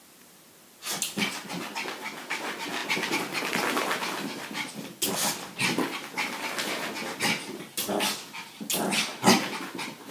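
Small shih tzu–pekingese puppy panting rapidly while it plays, starting about half a second in, with a few louder sharp noises mixed in.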